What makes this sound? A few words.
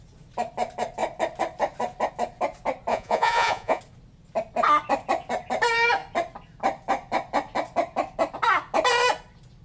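chicken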